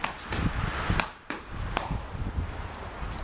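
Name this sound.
hand slaps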